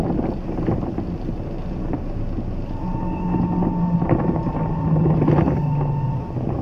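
Bogdan T901.10 trolleybus running along the route, heard from inside: a steady rumble of the ride. About halfway through, an electric whine from the traction drive joins in, a high tone held steady over a lower one that slowly falls.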